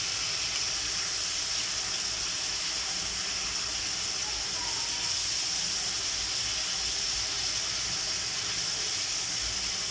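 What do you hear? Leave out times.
Pork steak sizzling and simmering in its sauce in a steel wok: a steady hiss.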